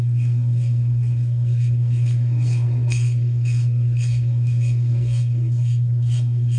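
Gillette Aristocrat double-edge safety razor with a Super Thin blade scraping through stubble in quick short strokes, about two to three a second, over a steady low hum.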